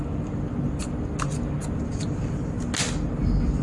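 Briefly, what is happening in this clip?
Folded paper crackling and crinkling as a paper jet airplane is handled and its tail fins pressed into shape. Scattered sharp crinkles come throughout.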